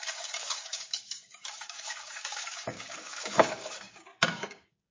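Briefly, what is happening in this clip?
A utensil stirring cake mixture in a mixing bowl, scraping and tapping rapidly against the bowl.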